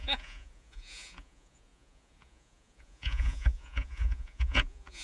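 Dry leaves crunching and rustling underfoot, then a cluster of knocks, thuds and rustles as a toppled dirt bike is grabbed and hauled up out of the leaf litter.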